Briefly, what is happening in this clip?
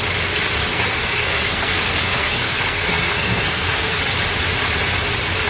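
Shrimp deep-frying in very hot oil: a steady, dense sizzle of rapidly bubbling oil. The oil is hot enough that the batch is cooking fast.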